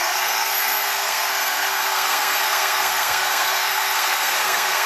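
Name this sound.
power drill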